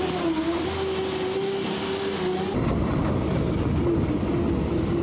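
Fat Truck eight-wheeled amphibious ATV with its small four-cylinder Caterpillar diesel, driving through slushy water with a steady engine and drivetrain whine that wavers in pitch. About two and a half seconds in, a louder, rough rush of the big balloon tyres churning mud and water takes over, with the whine still faintly under it.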